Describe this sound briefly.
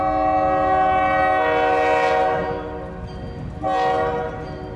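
Diesel freight locomotive's air horn sounding a series of long and short blasts as it approaches a road crossing, over the low rumble of its engine. After the horn stops, the locomotive and tank cars pass close by with a steady rumble and wheel clatter.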